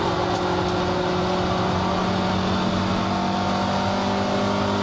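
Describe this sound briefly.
Toyota MR2 Roadster's 1.8-litre four-cylinder engine at racing speed, heard from inside the cabin over constant wind and road noise. It holds high revs along the straights.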